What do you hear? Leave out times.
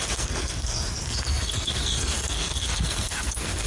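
Footsteps of a person walking across grass.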